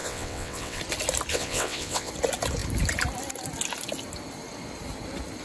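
Water pouring from a plastic bottle into an enamelled Dutch oven of dry rice mix, a steady stream splashing into the pot.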